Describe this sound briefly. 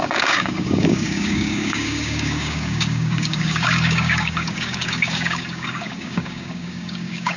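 Soapy water splashing and sloshing in a plastic tub.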